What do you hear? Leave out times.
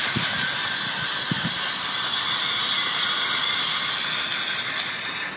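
Electric motor and gear whine of an RC4WD Timberwolf scale crawler truck driving over grass and leaves.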